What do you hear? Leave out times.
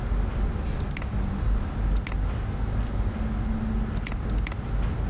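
Computer mouse button clicking.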